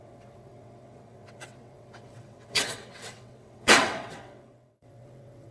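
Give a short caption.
Small clicks of a plastic water bottle being handled and its cap twisted open.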